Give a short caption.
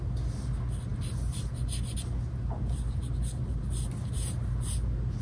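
Charcoal pencil scratching on drawing paper in many short, repeated strokes, over a steady low hum.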